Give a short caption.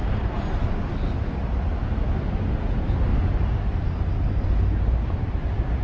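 Outdoor city street ambience picked up while walking: a steady low rumble with a hiss above it, with no distinct events standing out.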